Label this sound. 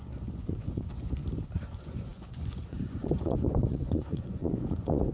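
footsteps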